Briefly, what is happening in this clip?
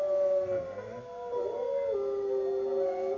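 Young Northern Inuit Dog howling.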